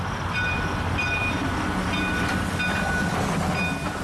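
HO-scale model steam locomotive and its cars running along the track past the microphone: a low rumble with a light click repeating a little under twice a second, growing louder as the train comes close and easing off near the end.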